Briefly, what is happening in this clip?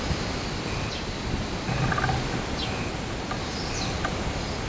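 Minmin cicadas (Hyalessa maculaticollis) singing in the tree canopy, a faint, repeating high-pitched call.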